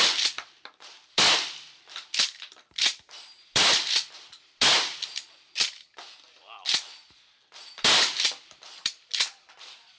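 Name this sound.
shotgun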